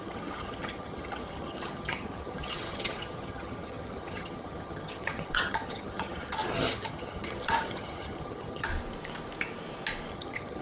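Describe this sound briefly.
Close-up chewing and lip-smacking of someone eating smothered turkey wings and mashed potatoes, with many short sharp wet smacks and clicks at irregular intervals.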